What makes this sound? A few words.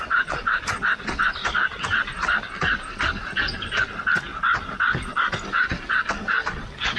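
dog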